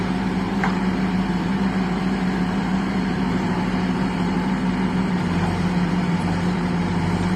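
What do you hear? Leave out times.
Bull backhoe loader's diesel engine running steadily as the machine digs soil with its backhoe arm.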